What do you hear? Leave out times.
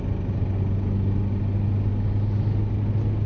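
Ford Mondeo Mk3 2.0 TDCi four-cylinder common-rail diesel pulling under full load, its note steady.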